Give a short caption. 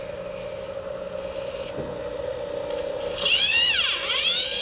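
High-speed rotary tool grinding into acrylic in several bursts.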